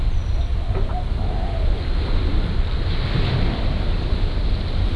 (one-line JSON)
{"title": "馬祖港, Nangan Township - In the beach", "date": "2014-10-15 08:24:00", "description": "Sound of the waves, In the beach", "latitude": "26.16", "longitude": "119.92", "altitude": "10", "timezone": "Asia/Taipei"}